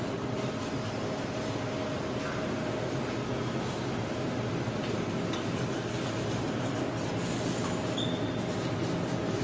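Steady hum and rumble of factory machinery and ventilation, with a faint constant whine above it and a couple of small clicks.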